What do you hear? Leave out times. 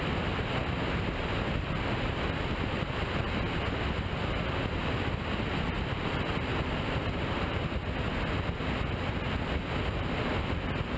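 Offshore performance powerboat running at speed: a loud, steady rush of wind across the deck-mounted microphone, water against the hull and engine noise, with no change in pace.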